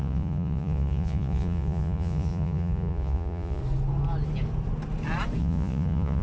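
Car running along a highway, heard from inside the cabin: a steady low engine and road rumble with a hum that dips briefly about three seconds in.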